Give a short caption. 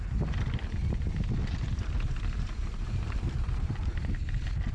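Steady low wind rumble on the microphone of a mountain bike descending a dirt singletrack, with tyre noise and scattered clicks and rattles from the bike.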